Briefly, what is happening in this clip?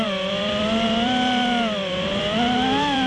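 FPV racing quadcopter's brushless motors spinning Ethix S3 propellers, heard from the onboard camera: a whine whose pitch rises and falls with the throttle.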